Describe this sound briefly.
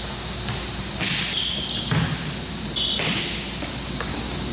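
A volleyball smacking off a player's forearms and thudding on the sport court floor several times, with short sneaker squeaks as she shuffles and dives.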